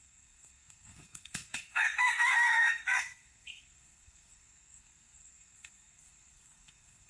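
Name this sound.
junglefowl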